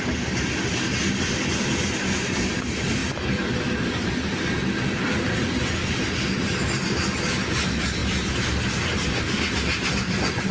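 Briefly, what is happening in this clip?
Freight train of tank cars rolling past close by: a steady, loud rumble of steel wheels on the rails, with a rapid run of clicks as the wheels cross rail joints.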